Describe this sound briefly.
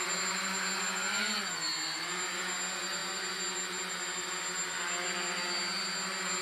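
Small quadcopter's electric motors and propellers starting abruptly and spinning up.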